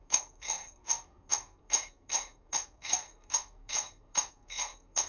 Sound effects > Objects / House appliances
CHAINMvmt-Blue Snowball Microphone, CU Chains, Jumping Out of Ceramic Bowl Nicholas Judy TDC
Chain jumps out of a ceramic bowl.